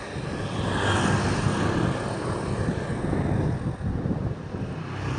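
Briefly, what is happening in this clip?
Road traffic with wind rumbling on the microphone of a camera mounted on a moving bicycle.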